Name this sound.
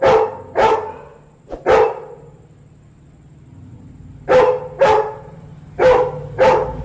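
dog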